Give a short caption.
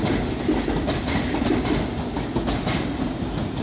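London Underground S Stock train (Bombardier Movia) pulling away: its traction motors whine, rising in pitch as it gathers speed, with rapid wheel clicks over the rails. It grows louder.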